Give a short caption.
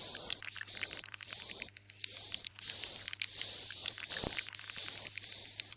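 Swiftlet roosting-call lure recording (suara inap): dense, high-pitched twittering of many swiftlets, with short hooked chirps in quick succession. It is played to draw swiftlets in to roost in a swiftlet house.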